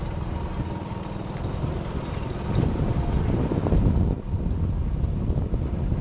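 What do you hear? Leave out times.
A small engine running steadily.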